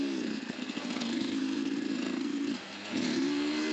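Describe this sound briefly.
Sherco 300 SE Factory two-stroke single-cylinder dirt-bike engine under way, its revs rising and falling continuously with the throttle. The throttle shuts off briefly several times before it picks up again.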